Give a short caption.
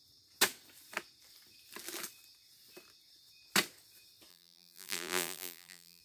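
Oil palm harvesting pole chopping at the base of a fruit bunch in the crown.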